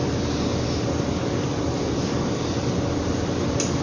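Steady background hiss with a faint low hum, like a running fan or burner, and one soft click near the end.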